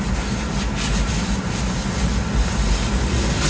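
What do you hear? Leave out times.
Low road and tyre rumble inside the cabin of a Tesla Model Y electric car driving on a snow-covered road, slowly growing louder.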